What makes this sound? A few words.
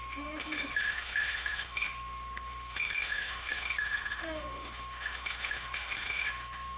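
baby toy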